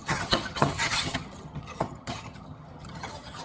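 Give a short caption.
Stiff construction-paper strips rustling and brushing together as they are handled.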